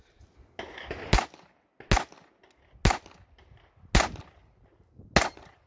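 A SIG P226 pistol in .22 LR rimfire fires five single shots, roughly a second apart, each with a short trailing echo.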